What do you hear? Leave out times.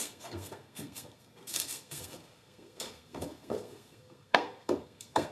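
Wooden cello rib and blocks being handled on a building frame, with steel F-clamps being set and tightened: irregular knocks, taps and clicks of wood and metal, with a few short scrapes.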